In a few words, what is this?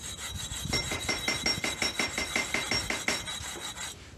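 brick rubbing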